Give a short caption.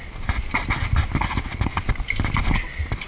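Mountain bike rattling and clattering down a bumpy dirt singletrack.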